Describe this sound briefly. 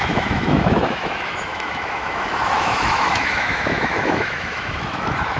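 Road traffic.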